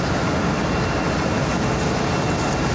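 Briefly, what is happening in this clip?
Steady low rumble of ship diesel engines working during a berthing manoeuvre, with a faint steady high whine over it.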